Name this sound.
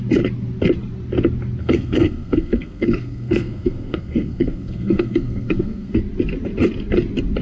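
chicken pecking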